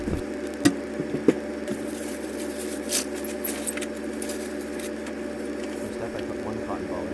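Objects being handled on a wooden workbench: a few light knocks in the first couple of seconds, then the crinkling rustle of a plastic bag of cotton balls being opened and handled, over a steady low hum.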